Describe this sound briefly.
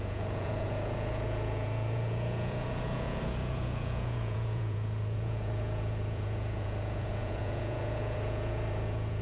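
Motorcycle engine running steadily while riding, its engine speed rising and falling slightly, over a steady rush of wind and road noise.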